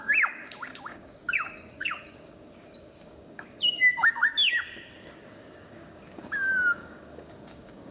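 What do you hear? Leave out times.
Superb lyrebird singing a long, varied string of mimicked calls.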